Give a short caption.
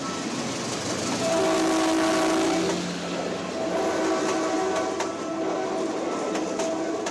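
Commuter train horn sounding in repeated long blasts as the train approaches, with a rising rumble as it draws near.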